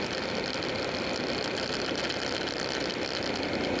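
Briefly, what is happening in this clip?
Buell 1125R sport motorcycle riding at road speed.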